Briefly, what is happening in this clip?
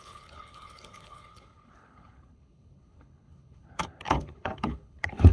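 Clicks, knocks and scrapes of plastic fishing gear being handled in a plastic kayak: hands rummaging in the bait bucket and the worm tub.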